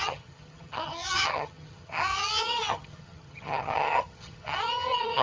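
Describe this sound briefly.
Five-week-old baby crying face-down during tummy time.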